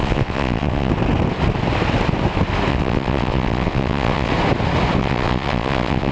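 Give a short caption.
Steady wind rush and road noise from a camera mounted outside on the flank of a turbocharged Buick Regal T-Type cruising at a constant pace, the wind buffeting the microphone over the tyre and engine noise.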